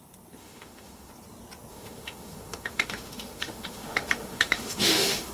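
Light metallic clicking of loose steel sockets being handled and a socket tried onto a nut on a transfer box casing, a few clicks at first and then quicker ones, about four or five a second. A short, louder scraping rustle follows about five seconds in.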